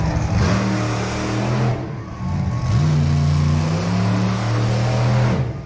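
Monster truck engine revving loudly, climbing about half a second in, easing off, then climbing again and holding before dropping briefly near the end.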